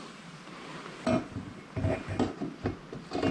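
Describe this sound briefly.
Metal parts of an NP435 transmission being handled: scattered clinks and knocks with stretches of scraping and rattling.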